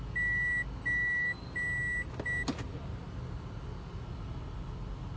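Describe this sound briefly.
Reverse-gear warning beeps inside a Toyota Corolla Altis.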